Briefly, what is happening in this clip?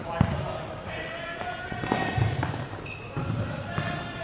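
Futsal ball being kicked and bouncing on an indoor court, a few sharp knocks scattered through, under players' shouts and calls.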